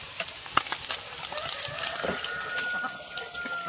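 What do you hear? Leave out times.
Pork belly and quail eggs sizzling in a metal frying pan over a wood fire, with chopsticks and a spoon knocking and scraping against the pan.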